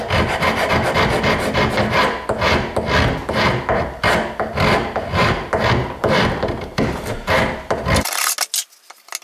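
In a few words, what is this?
file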